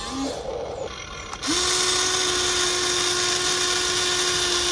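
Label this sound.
RC excavator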